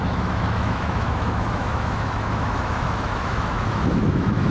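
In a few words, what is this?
engine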